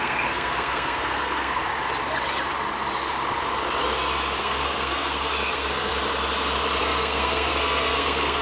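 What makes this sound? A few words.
tractor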